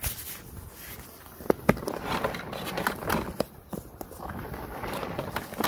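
Wire-reinforced vinyl ventilation duct being handled, crinkling and rustling with scattered clicks, louder from about one and a half seconds in.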